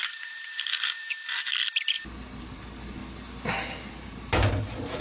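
Oil-soaked paper towel scratching and crinkling as a new stainless steel frying pan is wiped of its black polishing-compound residue: a run of short scrapes for about three seconds, then a louder knock near the end.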